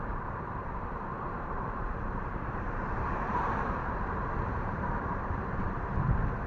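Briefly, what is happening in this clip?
Steady road, tyre and engine noise inside the cabin of a moving car at cruising speed: an even low rumble that grows a little louder over the stretch.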